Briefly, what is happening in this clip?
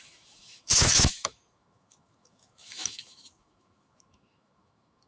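Handling noise close to a thermal riflescope's built-in microphone as the scoped shotgun is moved.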